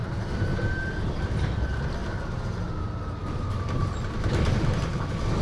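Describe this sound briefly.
Electric traction-motor whine of a MAN Lion's City Hybrid bus, heard from inside the cabin.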